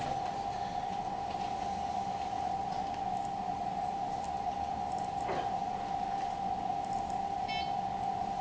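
A steady, high-pitched electrical whine from an idle Grizzly G0704 CNC mill with its motors energised but not cutting. There is a faint click about five and a half seconds in and a brief cluster of high ticks about two seconds later.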